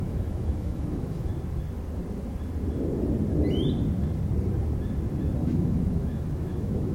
Bois, Chemin du Calvaire, Antibes, France - Forest birds & plane
In a forest on the way to the Eglise Notre Dame de la Garoupe. At the start you can hear a plane overhead and throughout the track two birds calling to each other. One of the birds stops calling but the other continues consistently. You can also hear walkers, other birds, and more planes.
Recorded on ZOOM H1.
4 May 2014, 14:02